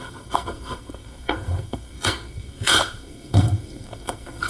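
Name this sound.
pry tool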